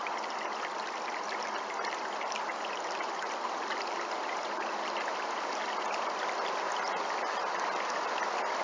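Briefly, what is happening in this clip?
Shallow stream running over rocks at close range, a steady babble of flowing water.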